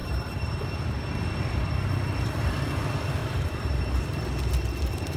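Steady low outdoor rumble, uneven in strength, with two faint, steady high tones running over it.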